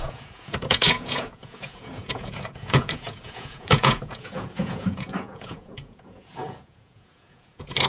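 3D-printed plastic parts clicking and knocking as a leg is pressed into the snap-on clips of a screw sorter frame: a few sharp clicks, the loudest about four seconds in, with quieter rattling between. A pause of about two seconds comes before a few more clicks near the end.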